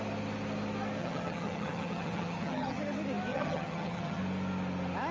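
A vehicle engine idling with a steady hum, with people's voices in the background about halfway through and again near the end.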